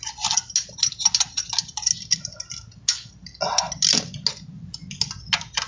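Irregular light metal clicks and clinks of a ratchet and hand tools on a Dodge 4.7 V8's cylinder head during rocker-arm installation. A sharper click comes right at the start and another about two and a half seconds in.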